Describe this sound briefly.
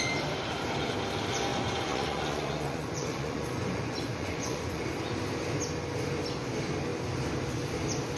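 Steady mechanical noise of a PVC pipe extrusion line running, with a constant hum underneath.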